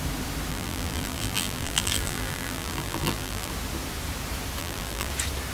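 A handful of faint, scattered clicks and taps from metal tweezers picking small strips of masking tape off a cutting mat and pressing them onto a clear plastic model aircraft canopy, over low steady room noise.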